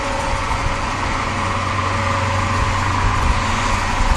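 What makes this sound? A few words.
hoist motor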